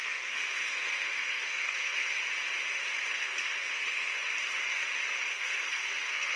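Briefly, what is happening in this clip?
Steady rain falling: an even, unchanging hiss with little low rumble and no single drops standing out.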